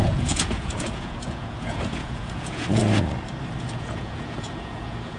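Dogs growling at each other while play-fighting, a social growl rather than a real fight: one short growl right at the start and another about two and a half seconds in, over a low steady rumble.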